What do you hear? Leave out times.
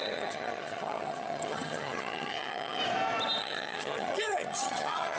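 Coaches and spectators shouting in an arena.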